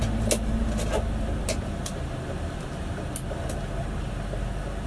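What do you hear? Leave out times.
Sharp, scattered clicks of hard plastic organizer panels and parts being handled and fitted together, over a steady low background rumble.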